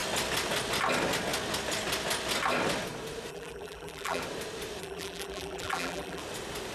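Diesel fuel pump running: a steady hum under the fast, even ticking of its mechanical price and volume counter. A louder falling swish recurs about every second and a half, five times.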